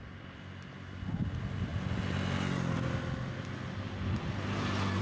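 Motor vehicles passing close by on an asphalt road, a motorcycle among them. An engine hum starts about a second in, and tyre and road noise swells twice, near three seconds and again near five.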